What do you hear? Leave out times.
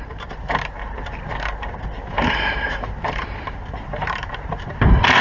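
Ratchet and socket clicking, with metal tools clinking and knocking, as bolts on a Volvo XC90's rear subframe and suspension are tightened.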